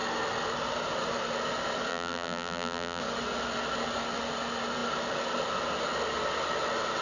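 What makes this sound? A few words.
hair dryer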